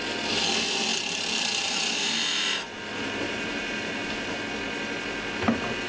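Axminster wood lathe running while a turning tool cuts the spinning candlestick spindle: a loud hiss of cutting that stops a little under halfway through, leaving the steady hum of the lathe motor. A single sharp knock near the end.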